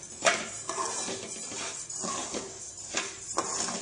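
A spatula scraping and stirring rice grains around a kadhai as the rice dry-roasts, in a run of irregular scraping strokes.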